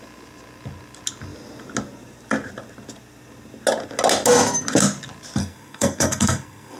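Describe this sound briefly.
Clicks and knocks from a heavy-duty metal hand tacker (staple gun) being set down on wood and fired to drive a staple into a wooden block.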